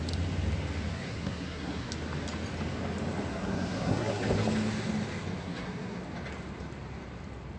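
A car driving past on a wet street, its engine and tyre hiss swelling to the loudest point about four to five seconds in, over steady city traffic noise.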